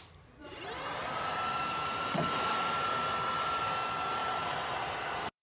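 Cuckoo InsPure PowerClone cordless stick vacuum running with a steady high whine, rising in pitch as it comes up to speed about half a second in. There is one short knock partway through, and the sound cuts off suddenly near the end.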